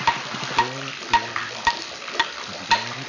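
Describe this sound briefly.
Steady sizzling, crackling hiss of burning torch flames.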